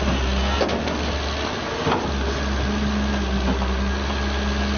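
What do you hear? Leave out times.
Diesel engines of a Shantui SD13 crawler bulldozer and a Zoomlion ZE210E hydraulic excavator running under load, the engine note rising and falling as they work. There are a few sharp knocks of stone and steel.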